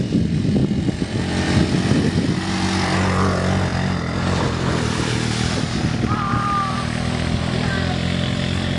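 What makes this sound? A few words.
ATV engine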